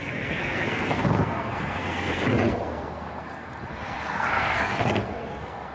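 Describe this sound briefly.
Two road vehicles passing in turn on a highway, each one's tyre noise swelling and fading.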